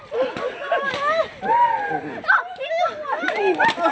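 Several excited children's and adults' voices shouting and laughing over each other during a water balloon fight. A couple of short sharp sounds stand out, one about halfway and one near the end.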